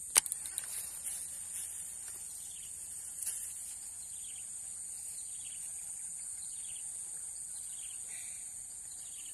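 Steady, high-pitched insect drone, with short falling chirps repeated about once a second. A sharp click comes just after the start, followed by a few fainter clicks.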